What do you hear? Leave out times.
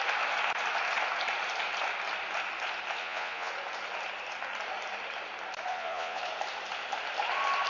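Small audience applauding with a few calls of cheering.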